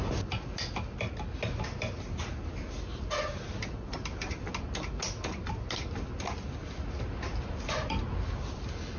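Scattered light clicks and taps at irregular intervals from hands working on a disassembled Honda CB360T engine, over a low steady rumble.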